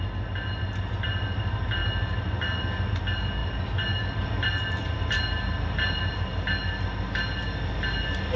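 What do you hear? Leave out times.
New England Central diesel locomotive sounding its air horn for a grade crossing.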